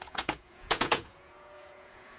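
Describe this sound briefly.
Sheet-metal top cover of an HP ProLiant DL120 Gen9 1U server being put on and latched, with the case and a keyboard handled: a string of irregular sharp clicks, knocks and clunks.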